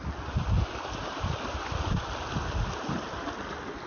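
Small stream running steadily, a continuous rushing of water, with a few low thumps and one short knock about two seconds in.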